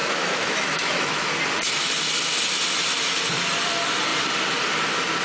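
High-frequency plastic welding machine running with a steady mechanical noise. About one and a half seconds in there is a sharp click, followed by a faint steady whine, and a short low knock comes a moment later as its mould tray shuttles in under the press.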